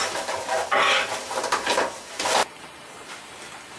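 A man's breathy grunts and straining noises in a small room. They come in two main bursts and stop abruptly at a cut about two and a half seconds in, leaving quiet room tone.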